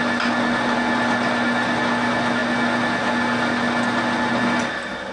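Drill press running steadily with a 1 3/8 inch Forstner bit spinning, a constant hum under the motor noise. It shuts off about four and a half seconds in and winds down, with a short click near the end.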